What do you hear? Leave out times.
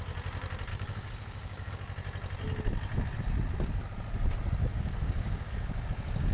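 Tractor engine running steadily as it pulls a rotary tiller through the soil between banana rows.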